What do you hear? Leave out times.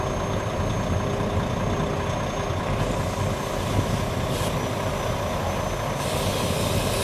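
Heavy diesel engine running steadily as a mobile crane lifts a rail ore car off a semi-trailer.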